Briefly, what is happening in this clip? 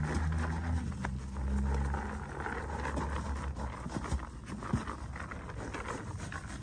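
Rabbit manure and hay being shaken out of a cardboard box onto soil.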